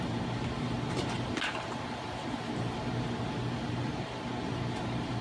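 Steady low background hum, like a fan or appliance running, with one sharp click about one and a half seconds in.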